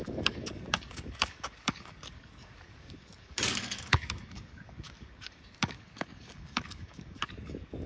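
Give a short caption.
One-on-one basketball play.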